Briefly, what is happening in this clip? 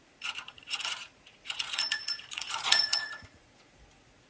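Small metal bell on a cage toy jingling in several bursts with pauses between, with brief ringing tones, as a cockatiel pokes its head up into it.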